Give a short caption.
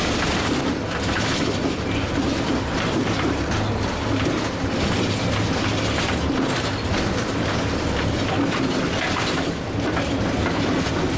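Inside a moving city bus: the engine drones steadily under constant rattling and knocking from the bus body and fittings as it rides along.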